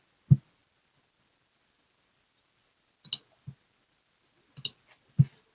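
Clicks from someone working a computer, heard in near silence: three small groups of two or three clicks each, a few seconds apart.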